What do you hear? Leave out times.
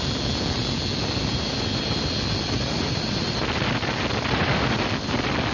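Electric angle grinder running at full speed, its cutting disc sawing through a white PVC water pipe.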